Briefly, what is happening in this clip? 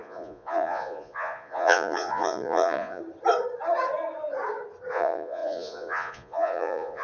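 Many dogs barking at once in a shelter kennel block, with barks and yips overlapping in an unbroken din.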